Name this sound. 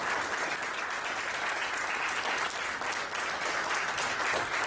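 applause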